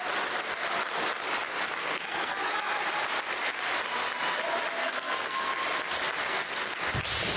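Spectators clapping steadily and densely, over long held kiai shouts from the kendo fighters. A heavier thud near the end.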